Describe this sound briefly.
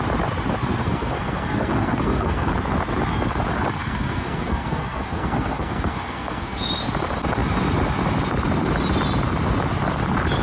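Wind buffeting the microphone and road and traffic noise while riding a motorcycle in city traffic.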